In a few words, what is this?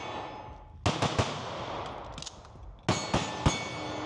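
pistol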